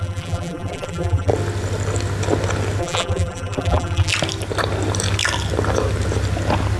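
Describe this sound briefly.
Close-miked chewing and biting of a soft rice ball (nasi kepal), with wet mouth clicks and smacks scattered throughout over a steady low hum.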